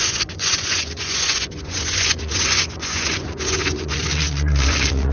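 Stiff plastic-bristle brush scrubbing wet, soapy nylon seatbelt webbing, a scratchy rubbing noise in quick back-and-forth strokes, about two or three a second. A low hum rises underneath in the second half.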